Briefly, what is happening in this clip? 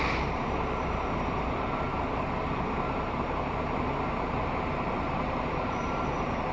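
Steady diesel engine idle heard from inside a truck cab.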